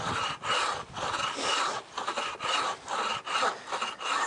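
Folding bow saw cutting through a wooden branch: steady back-and-forth rasping strokes, about three a second.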